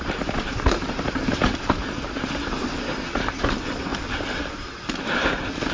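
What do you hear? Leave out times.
Mountain bike rolling fast down a rough dirt trail: continuous tyre noise on dirt and rattling of the bike over bumps.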